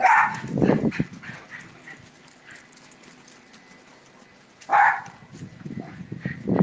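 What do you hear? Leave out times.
Small dog barking sharply.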